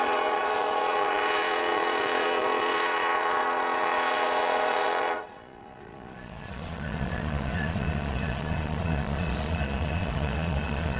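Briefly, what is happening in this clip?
Union Pacific diesel locomotives rolling past, their engines and wheels rumbling steadily.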